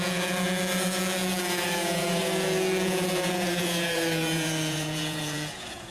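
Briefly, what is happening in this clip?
Racing scooter engines held at high revs, a loud, steady, buzzing drone that sags slightly in pitch.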